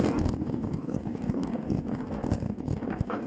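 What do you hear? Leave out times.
Wind rushing over the microphone of a camera on a road bicycle ridden at speed. It swells louder in gusts a few times.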